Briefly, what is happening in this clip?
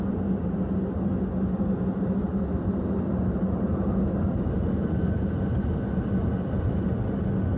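Airbus A319 jet engines heard from inside the cabin, spooling up for takeoff.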